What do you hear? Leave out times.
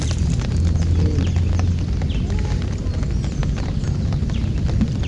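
Rain falling steadily: many irregular, quick raindrop taps on the water and on hard surfaces close by, over a low steady hum. A few short high chirps are heard here and there.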